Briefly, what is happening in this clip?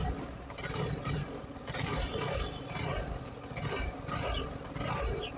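Bajaj Boxer motorcycle's single-cylinder four-stroke engine running, revved up and down in uneven surges.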